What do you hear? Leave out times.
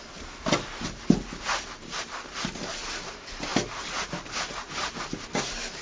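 Hands kneading a soft flour-and-water pie dough on a floured wooden board. The dough is pressed, folded and rubbed against the board, making irregular soft slaps, squishes and rubbing strokes.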